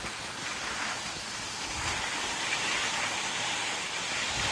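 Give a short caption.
Skis sliding over packed snow, a steady scraping hiss that swells and eases.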